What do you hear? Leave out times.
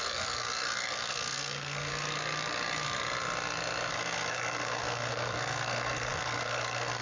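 JB Platinum DV-200N two-stage rotary vacuum pump running steadily, evacuating the refrigerant lines and coil of a newly installed air conditioner down to about 890 microns.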